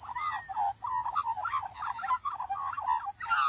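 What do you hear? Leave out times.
Young Australian magpie warbling: a quick run of chattering, fluting notes.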